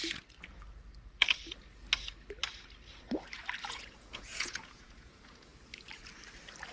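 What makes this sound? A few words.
fish splash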